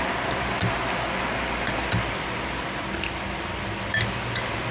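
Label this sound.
fork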